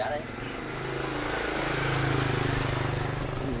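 Engine of a motorbike going by on the road, a steady low hum that grows louder over the first couple of seconds and eases slightly near the end.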